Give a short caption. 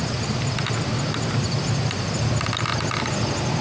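Evening insects trilling steadily in two high, even bands, with scattered sharp clicks and snaps over a low background rumble.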